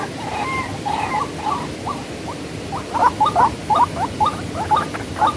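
White-breasted waterhen (ruak-ruak) calling: a run of short, repeated notes that come faster and louder from about two and a half seconds in.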